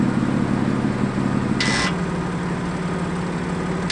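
BMW M2 Competition's twin-turbo straight-six idling through an aftermarket PCW exhaust while its exhaust valves are switched from a phone app. A short hiss about two seconds in, after which the idle note changes.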